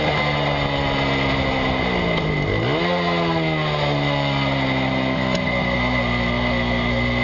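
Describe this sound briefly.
Honda XR/CRF100 minibike's small single-cylinder four-stroke engine, heard close up from the bike, running at steady high revs with several sharp drops in pitch as it is shifted and backed off.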